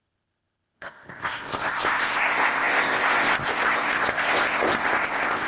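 Audience applauding. The clapping starts about half a second in after silence and then runs steadily.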